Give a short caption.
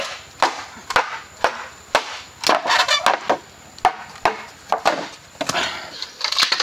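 Bamboo culms being struck with a length of wood and split lengthwise.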